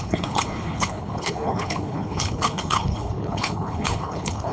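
Close-miked chewing of a mouthful of fish bhuna and rice, with frequent irregular wet mouth clicks and smacks.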